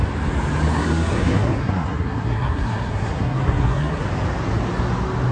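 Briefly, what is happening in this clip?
City street traffic.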